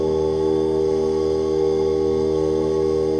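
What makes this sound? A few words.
air compressor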